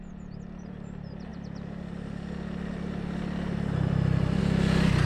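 Honda CRF300L trail bike's single-cylinder four-stroke engine running at steady throttle as the bike approaches, growing steadily louder and loudest near the end. A few bird chirps sound in the first two seconds.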